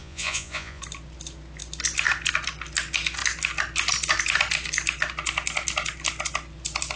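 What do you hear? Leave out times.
Typing on a backlit mechanical keyboard.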